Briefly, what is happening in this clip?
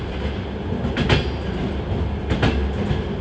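Train running along the track.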